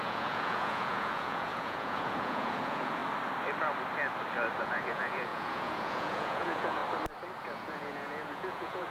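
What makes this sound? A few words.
jet airliner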